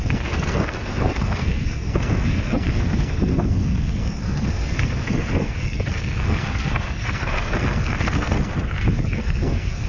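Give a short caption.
Mountain bike riding a dirt trail: wind buffeting the microphone over steady tyre rumble and frequent rattles and knocks from the bike over rough ground.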